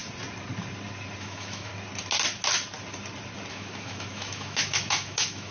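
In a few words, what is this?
laptop keyboard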